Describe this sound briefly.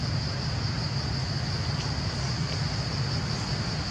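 Insects droning steadily at a high pitch in forest, over a low steady rumble, with a few faint ticks.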